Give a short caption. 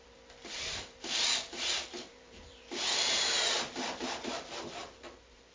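Cordless drill driving screws into a pine-board box: the motor runs in several short bursts.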